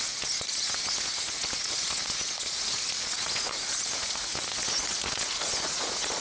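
Steady crackling, hissing noise with scattered sharp clicks.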